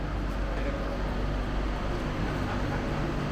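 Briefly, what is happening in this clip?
Underground railway station ambience: a steady low hum, with passengers' voices murmuring faintly.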